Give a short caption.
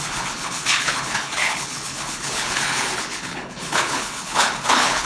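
Steel trowels scraping and spreading grey tile adhesive across a concrete floor, and a notched trowel combing it into ridges: repeated, irregular scraping strokes.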